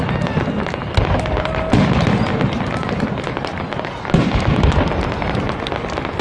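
Fireworks display: aerial shells bursting with several sharp booms, the loudest about 1.5 s in, about 4.1 s in and near the end, over continuous crackling.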